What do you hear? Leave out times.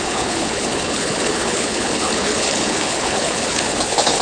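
Noodles stir-frying in a wok over a high gas flame: a steady sizzle, with a metal ladle scraping and clinking against the wok.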